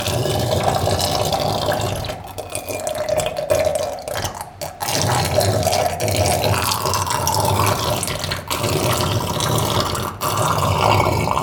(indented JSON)
{
  "title": "Volmerange-les-Mines, France - Vomiting tube",
  "date": "2018-01-12 09:45:00",
  "description": "Into the underground iron mine. This is a place I know as the farting tube. Water is entering into a small tube, below a concrete wall. A small vortex makes farts. But today, there's very much more water as habitually, essentially because it's raining a lot since 2 months. Lot of water means this tube is vomiting. Indeed, water constantly increases and decreases, making this throw up belching sounds. Is this better than farting ? Not sure !",
  "latitude": "49.44",
  "longitude": "6.07",
  "altitude": "340",
  "timezone": "Europe/Paris"
}